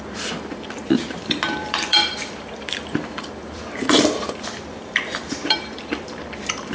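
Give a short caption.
Wooden spoon and chopsticks clicking and scraping against a ceramic bowl of braised food.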